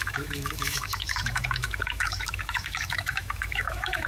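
A thin stick stirring wasabi paste into a plastic cup of green tea: rapid, irregular light clicks of the stick against the cup, with liquid swishing.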